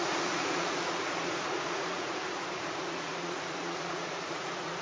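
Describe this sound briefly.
JR 24-series sleeper coaches behind an EF81 electric locomotive rolling past along the platform as the train arrives.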